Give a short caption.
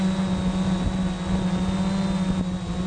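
Camera drone's motors and propellers heard from on board: a steady buzzing hum with a high whine.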